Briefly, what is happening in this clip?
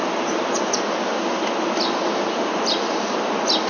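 Steady hum of city traffic and street noise.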